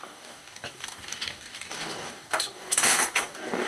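A bottle opener prying the crown cap off a glass beer bottle: small metal clicks and scrapes, with a louder clatter about three seconds in as the cap comes off.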